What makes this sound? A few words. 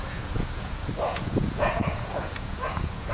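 dog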